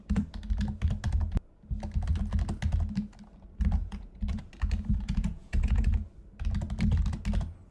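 Typing on a computer keyboard: bursts of rapid key clicks separated by short pauses, stopping about a second before the end.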